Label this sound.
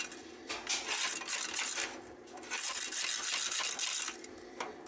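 flue brush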